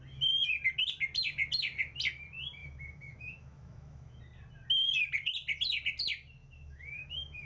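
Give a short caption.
Orange-headed thrush singing.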